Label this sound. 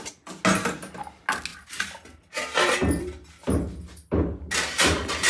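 knocking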